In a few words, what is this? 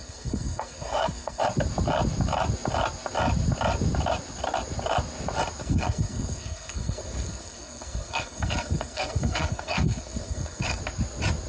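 wood scraper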